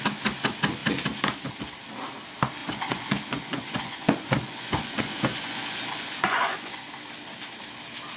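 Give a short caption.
Chef's knife chopping cilantro on a plastic cutting board.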